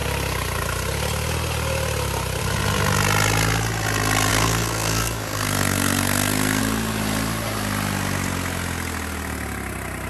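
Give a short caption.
New Holland 3630 tractor's three-cylinder diesel engine working hard under load.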